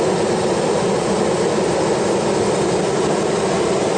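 Gas burner flame blowing hot air up into a large paper balloon, a steady loud rush of burning gas that heats it for lift-off.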